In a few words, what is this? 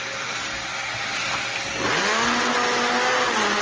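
vacuum cleaner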